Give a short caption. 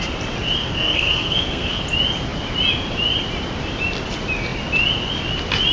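Chorus of many frogs calling together, a dense, continuous mass of short, high-pitched calls overlapping one another.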